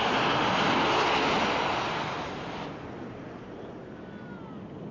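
Airplane passing close by on the runway, its engine roar swelling to a peak about a second in and dying away by about three seconds.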